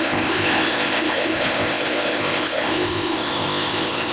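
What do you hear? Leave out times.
Countertop electric blender grinding a thick dried-fish chutney paste.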